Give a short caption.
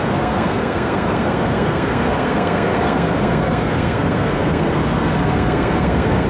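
Automatic car wash heard from inside the car.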